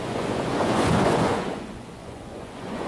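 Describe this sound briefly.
Sea waves washing onto the beach.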